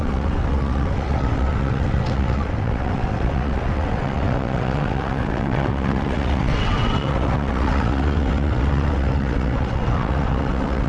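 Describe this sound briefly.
Motorcycle engine running as the bike pulls away and rides through city traffic, its pitch rising and falling several times with the throttle, over a steady rush of road and traffic noise.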